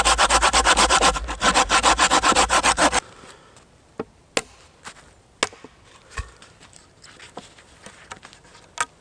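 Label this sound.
saw and knife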